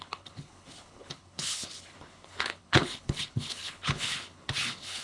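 Hands rubbing and smoothing fabric over glued cardboard pieces, a series of brushy strokes about a second apart, with a few soft knocks as the pieces are handled.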